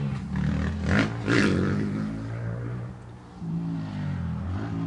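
A dirt bike engine running at a distance, its pitch rising and falling as it is ridden, with a few short rustles over it.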